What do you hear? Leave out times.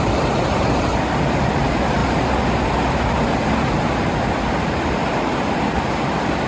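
Steady rush of fast-flowing floodwater.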